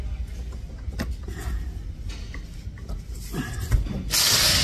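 Small clicks of a wiper arm being handled and seated on its pivot over a low hum, then a brief loud rubbing hiss on the windscreen glass about four seconds in that fades out quickly.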